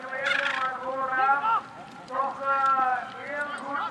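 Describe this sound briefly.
Spectators shouting encouragement at passing cyclocross riders: loud, high-pitched, drawn-out yells from several voices, one after another and overlapping.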